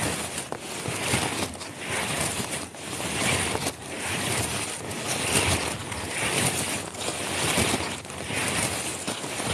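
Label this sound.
wind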